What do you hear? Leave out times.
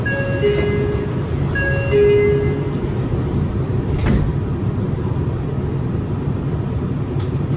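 Linimo 100-series maglev train running, a steady low hum heard from inside the front car.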